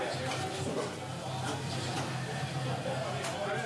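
Indistinct voices and chatter in a busy restaurant, over a steady low hum that stops near the end.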